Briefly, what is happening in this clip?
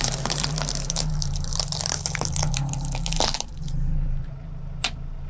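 A car tyre rolling over plastic toys on concrete and crushing them: a string of sharp cracks and crunches of breaking plastic.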